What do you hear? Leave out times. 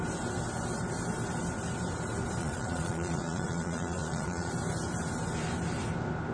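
Airbrush hissing steadily as it sprays a light first coat of paint.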